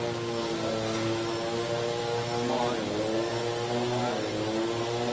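An engine droning steadily at an even pitch, which dips and recovers briefly about two and a half seconds in and again a second or so later.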